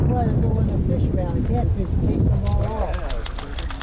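Low wind rumble on the microphone with faint voices in the background, then, in the last second or so, a fast run of sharp clicks while a small catfish is being unhooked with pliers at the side of the boat.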